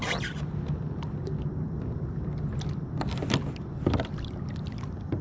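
Low steady rumble of water and wind around a kayak. A short burst of noise comes just after the start, then splashing about three to four seconds in as a bass is lowered back into the water.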